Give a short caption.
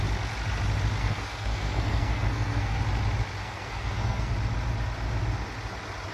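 Long 550 tractor engine running while the tractor is driven, its loudness rising and falling.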